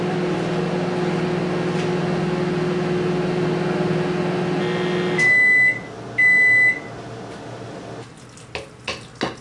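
Microwave oven running with a steady hum that stops about five and a half seconds in, followed by two beeps about a second apart that signal the end of the heating cycle. Light clicks and knocks follow near the end.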